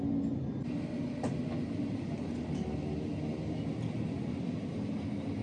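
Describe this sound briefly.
A steady low mechanical hum, like a running engine, with a few light clicks.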